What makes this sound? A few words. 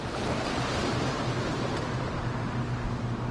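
rushing water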